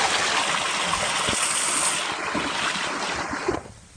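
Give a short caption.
A small mountain stream running under snow between stone walls.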